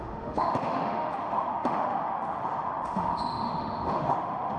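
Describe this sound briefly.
Racquetball rally in an enclosed court: the hard rubber ball smacking off racquets, walls and the hardwood floor again and again, each hit echoing. Brief sneaker squeaks on the floor at a few moments.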